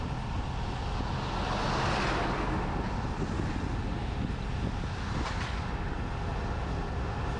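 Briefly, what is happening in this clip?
Steady low rumble of wind and road noise on a microphone riding along a road in a moving vehicle.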